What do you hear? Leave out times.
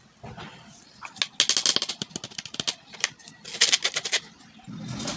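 A metal spoon scraping and rattling against the mesh of a plastic sieve to push starch through, in two short runs of rapid clicking, the first the louder.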